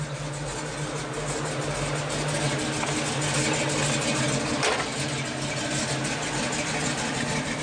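Fuel-injected 396 big-block V8 idling steadily, with one sharp click about four and a half seconds in.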